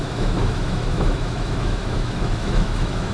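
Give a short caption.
Truck engine running steadily with road noise as the truck drives, heard through a dashcam.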